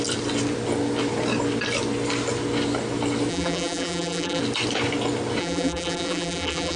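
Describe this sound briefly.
Close-miked eating sounds of a person eating rice and stewed beef by hand: scattered small wet clicks and smacks of chewing and of fingers picking food off a plate, over a steady low hum.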